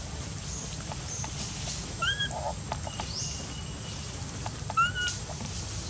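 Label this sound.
monkey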